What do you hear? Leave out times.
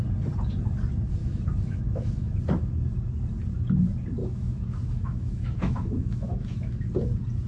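Engine running steadily.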